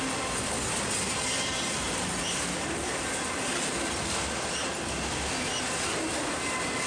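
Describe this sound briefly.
Long freight train of autorack cars rolling past close by: a steady, loud rumble of wheels on rail with clickety-clack over the rail joints and a faint wheel squeal.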